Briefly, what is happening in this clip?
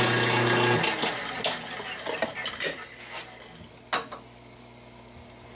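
Metal lathe running steadily with a hum during the final pass on a gray cast-iron backing plate.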